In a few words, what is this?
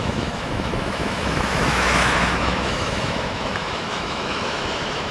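freight train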